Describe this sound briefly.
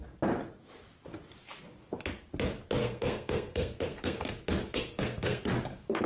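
Soft-faced mallet striking a repulsion-induction motor to drive the rotor out of its housing: a few single blows.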